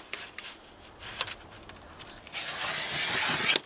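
Utility knife drawn along a steel straightedge, scoring a cut line in thin sheet metal: one scratching stroke just over a second long that grows a little louder and cuts off sharply. A few light clicks come before it.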